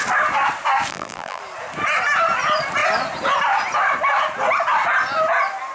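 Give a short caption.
A pack of hunting dogs barking and yelping over one another.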